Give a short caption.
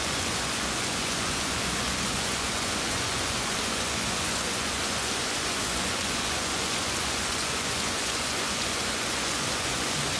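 Steady rain falling.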